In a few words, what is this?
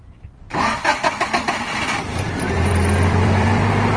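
pickup truck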